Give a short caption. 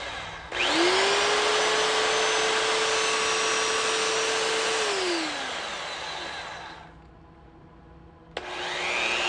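Triton TA1200BS belt sander running free in the hand, off the work.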